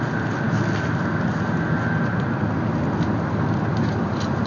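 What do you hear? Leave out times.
Cabin noise of an N700-series Shinkansen running at speed: a steady rumble with a faint steady whine.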